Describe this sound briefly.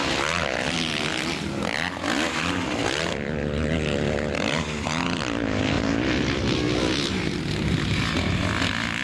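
Several motocross bike engines running together, idling and revving at the starting gate, their pitch rising and falling again and again.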